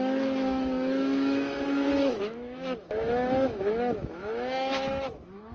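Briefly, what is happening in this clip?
Snowmobile engine revving hard and easing off again and again as the sled ploughs through deep powder snow, with one longer held run at high revs.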